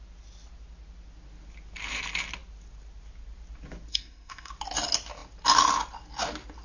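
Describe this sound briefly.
Crispy crinkle-cut Nongshim Sweet Potato Snack sticks being bitten and chewed.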